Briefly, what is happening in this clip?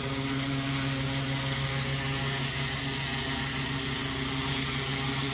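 Trailer-mounted pressure washer's engine running steadily under load, with the hiss of the high-pressure water spraying from the wand onto brick.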